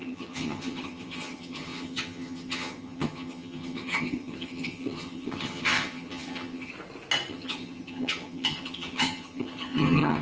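Eating sounds: chewing and wet mouth noises, with many short clicks of chopsticks and a metal spoon against a ceramic plate and a glass bowl. About nine and a half seconds in there is a louder slurp of broth from the spoon.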